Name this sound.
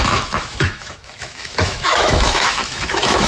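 packaging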